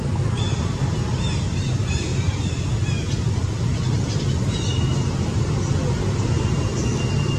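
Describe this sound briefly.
Steady low rumble of road traffic, with faint high-pitched chirps and short squeaks coming and going over it.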